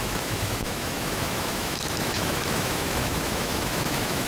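Foil trading-card pack crinkling in the hands in a few short bursts, over a steady hiss. A single knock comes about a second in.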